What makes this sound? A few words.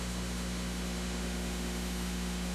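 mains hum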